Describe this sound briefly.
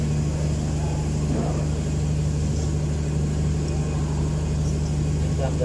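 A steady, low machine hum.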